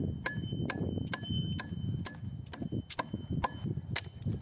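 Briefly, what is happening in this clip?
Nail being driven into pine planks with the back of an axe.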